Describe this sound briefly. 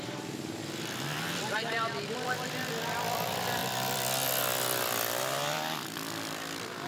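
Several 110cc auto-clutch youth dirt bikes racing, their engines revving up and down at different pitches.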